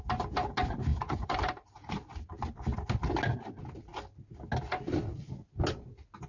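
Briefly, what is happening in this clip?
Hand-tightening a kitchen mixer tap's mounting plate and nut from under the sink: irregular clicks, taps and small rattles of parts being handled.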